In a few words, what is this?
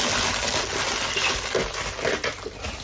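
plastic bag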